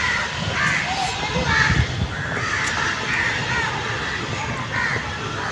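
Crows cawing faintly, a harsh call repeated about once a second.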